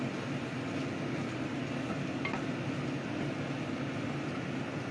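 A wooden spatula stirs adobo in a pot over a steady rushing background noise, and knocks sharply against the pot once about two and a half seconds in.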